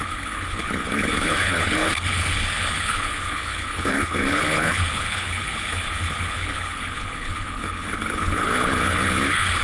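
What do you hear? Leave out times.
KTM dirt bike engine heard from the rider's helmet camera, revving up and dropping back again and again as the rider accelerates and shifts along the trail, with wind rushing over the microphone.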